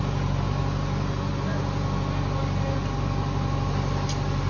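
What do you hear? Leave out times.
JCB 3DX backhoe loader's diesel engine running steadily, heard from inside the operator's cab while the backhoe digs.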